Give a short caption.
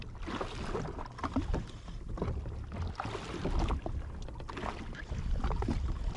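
Wind rumbling on the microphone and water slapping against the hull of a drifting jetski in a choppy sea.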